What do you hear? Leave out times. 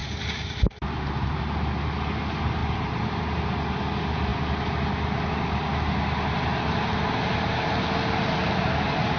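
Porter Orchard Boss 125D tractor's engine running steadily while it pulls a Rears Power Shredder working through a vineyard row: a continuous mechanical din with a faint steady hum. Two brief clicks cut through it.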